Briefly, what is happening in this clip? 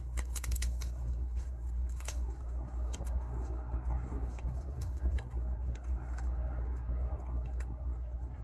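Two prairie dogs gnawing and crunching nuts.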